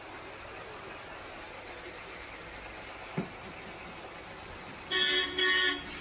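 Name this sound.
horn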